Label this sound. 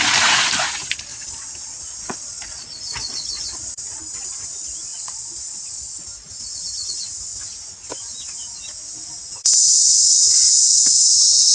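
insects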